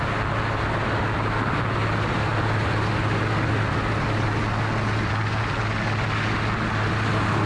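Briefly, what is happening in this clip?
Helicopter running steadily overhead while lifting a slung antenna section: a constant hum with a strong low tone under an even rushing noise.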